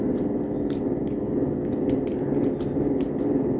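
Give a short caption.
Joints of a 1/48-scale Riobot Legioss action figure clicking as its legs are bent by hand, with light handling of the plastic parts. The clicks are short and scattered.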